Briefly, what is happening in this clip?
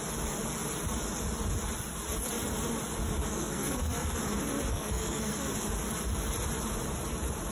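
Many honeybees buzzing at the hive entrances, a steady low hum from a colony bearding on the hive fronts in the heat.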